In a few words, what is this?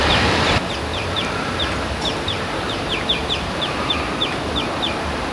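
bird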